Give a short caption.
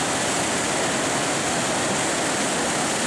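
Tidal rapids running at an extra-large flood tide: a steady rush of whitewater from a breaking standing wave.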